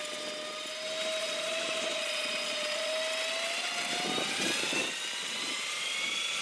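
Off-road buggy's engine running under load as it drives up out of the water under its own power, the winch line slack. A steady whine gives way to a higher whine that climbs in pitch over the last three seconds.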